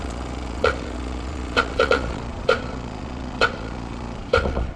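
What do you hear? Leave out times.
A Realistic Mach 2 15-inch woofer playing a steady deep bass tone in free air, with no enclosure.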